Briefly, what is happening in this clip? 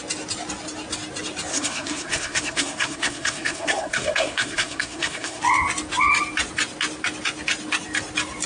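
A dauber loaded with black acrylic paint dabbed repeatedly through a plastic stencil onto paper.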